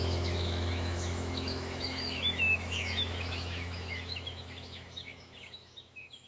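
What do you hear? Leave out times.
Small songbirds chirping over a steady low hum, the whole fading out gradually to silence.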